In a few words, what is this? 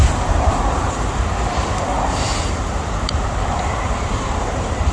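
wind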